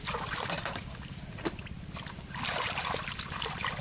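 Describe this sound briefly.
Hands sloshing and splashing in shallow muddy water in short, irregular bursts as the mud is groped through for fish.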